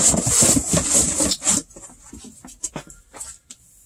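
Shrink-wrapped vinyl records being handled and pulled out of a cardboard shipping box: rustling and scraping for about two seconds, then a few light taps and clicks.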